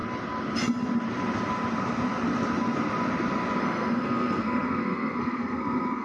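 WAG-9 electric locomotive running past: a steady rumble of wheels and machinery with a thin steady whine over it, and one sharp clank about half a second in.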